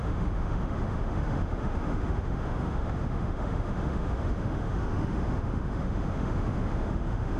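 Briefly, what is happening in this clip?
Steady rush of wind over the microphone, mixed with the constant drone of a flex-wing microlight trike's engine and pusher propeller in level flight.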